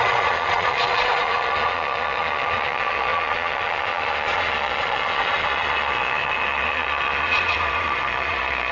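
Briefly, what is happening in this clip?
Model Great Northern F-unit diesel locomotives running with a steady diesel engine sound.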